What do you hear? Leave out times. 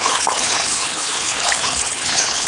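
Birds chirping over a steady high hiss of outdoor ambience.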